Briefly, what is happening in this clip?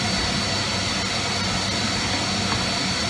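Cylinder vacuum cleaner running steadily with a high whine, its hose nozzle sucking along a brass bed frame.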